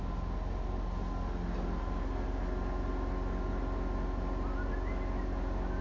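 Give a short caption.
Truck's diesel engine running to drive the loader crane's hydraulics, with a steady whine from the hydraulic system and a few sharp knocks as the crane moves a rack.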